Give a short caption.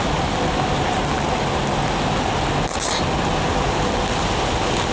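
Steady rain falling on wet paving, a continuous even hiss, with a few sharp taps of drops.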